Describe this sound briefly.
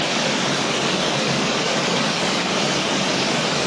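Steady rush of stream water cascading over rocks and a stone weir.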